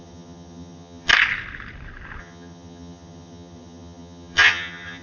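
Two gunshots from a handgun fitted with an oil-filter suppressor, about three seconds apart. Each is a sharp crack followed by a short rolling echo.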